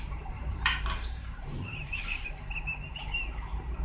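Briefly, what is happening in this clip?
Metal spoon scraping and tapping against a glass baking dish and a plastic bowl as thick béchamel sauce is spread, with a few sharp clinks.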